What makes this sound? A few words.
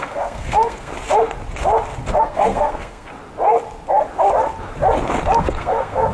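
dog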